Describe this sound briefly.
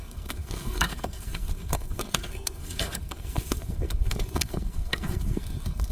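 A hand squeezing and folding thick gram-flour (besan) batter in an aluminium bowl: irregular wet slaps and squelches, with the fingers now and then scraping the metal.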